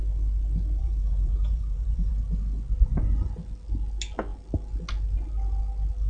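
A few sharp clicks and light knocks, mostly in the middle, from an oscilloscope probe and its cable being handled and hooked up, over a steady low hum.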